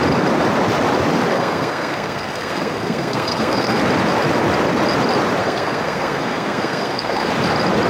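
Small waves washing onto a sandy beach, the surf noise swelling and easing every few seconds. A faint, thin high whine runs underneath.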